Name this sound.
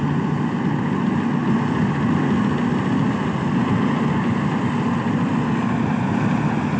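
combine harvester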